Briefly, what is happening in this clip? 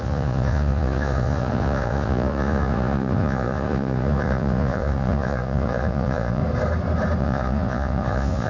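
Scania R770's 16.4-litre V8 diesel engine with stock exhaust, running at idle.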